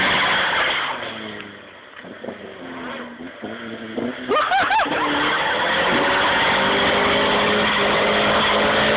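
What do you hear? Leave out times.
Mitsubishi Mirage doing a burnout: the engine held at high revs while the spinning tyres squeal against the road.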